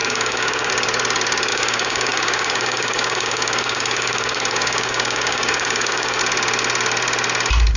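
Old film projector running: a steady, fast mechanical clatter over a low hum. About seven seconds in it stops with a low thump that dies away over the next second or so.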